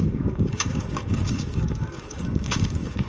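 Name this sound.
drill rifle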